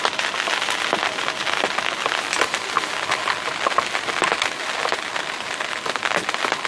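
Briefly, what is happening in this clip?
Rain falling on a ground blind: a steady hiss with many sharp, scattered taps of single drops.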